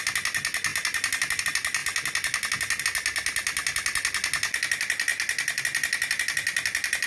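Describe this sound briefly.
Battery-operated toy drummer doll beating its plastic toy drum, a fast continuous rattling clatter.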